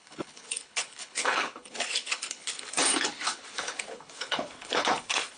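A short piece of copper pipe clinking and scraping against a steel bench vise and pliers as it is bent open and repositioned: a string of irregular metallic knocks starting about a second in.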